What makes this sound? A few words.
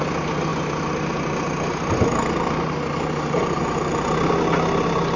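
backhoe engine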